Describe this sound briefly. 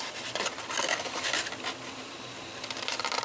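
Scissors snipping through cardstock in short runs of cuts.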